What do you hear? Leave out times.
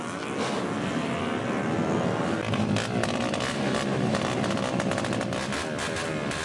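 Small underbone drag-racing motorcycles with straight aftermarket exhausts revving hard and accelerating, the engine pitch climbing and dropping again and again as they run up through the gears.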